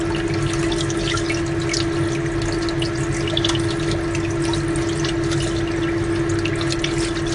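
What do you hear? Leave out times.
Water running and splashing in a stainless steel sink bowl as a salted duck leg is rinsed and rubbed clean by hand. A steady hum runs underneath.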